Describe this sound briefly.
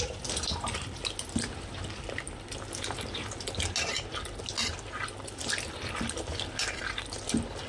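A hand swishing and rinsing chopped vegetable pieces in water in a steel bowl: splashing and dripping, with frequent light knocks of the pieces against the steel.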